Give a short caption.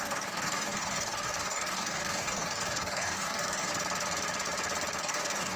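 Mitsubishi Canter 125 truck's diesel engine running steadily. The engine will not hold an idle, which the mechanic says is typically caused by a worn injection-pump plunger.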